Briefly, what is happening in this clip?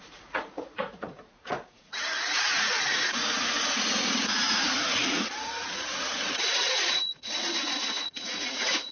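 A power drill runs into a pine strip on a plywood board.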